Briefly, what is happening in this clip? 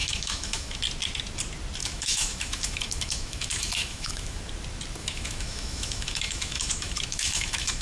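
Typing on a computer keyboard: quick runs of keystrokes in bursts, with short pauses between them.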